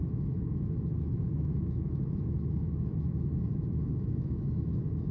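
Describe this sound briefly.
Boeing 737-800's CFM56-7B jet engines at takeoff thrust, heard from inside the passenger cabin as a loud, steady rumble through the takeoff roll, liftoff and initial climb.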